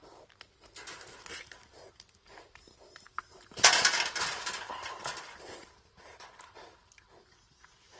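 Young wild boar moving inside a steel mesh box trap, with soft footsteps and rustling over chestnuts and leaf litter. About four seconds in there is a louder scuffle as it dashes across the trap, fading over the next second or so.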